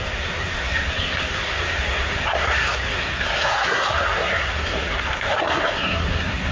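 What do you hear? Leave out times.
Water sloshing and splashing around a person's legs as he wades into a shallow river, over a steady low rumble.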